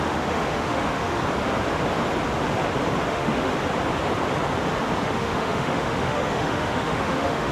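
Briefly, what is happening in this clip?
Mountain stream rushing, a steady, even wash of running water.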